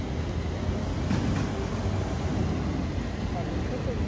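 Steady low outdoor rumble, with one faint click about a second in.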